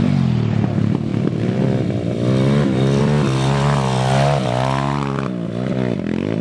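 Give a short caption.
Dirt bike engines revving, their pitch rising and falling with the throttle, broken by abrupt cuts.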